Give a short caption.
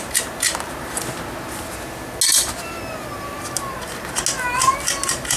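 Quick runs of small metallic clicks as the nuts are worked off the antenna connectors of a Ubiquiti Prism 5AC Gen2 radio.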